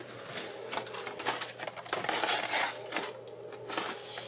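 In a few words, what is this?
handling noise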